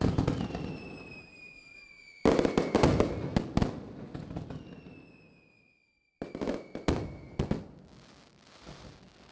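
Dense crackling like fireworks, with a thin whistle falling slowly in pitch above it. It comes in three stretches, starting suddenly at the start, about two and a half seconds in and about six and a half seconds in, each fading away.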